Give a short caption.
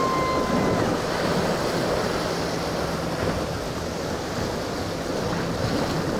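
Waves breaking and wind buffeting the microphone, under a steady low drone of boat engines.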